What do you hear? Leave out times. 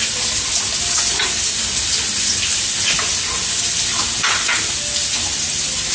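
Steak sizzling in butter in a frying pan.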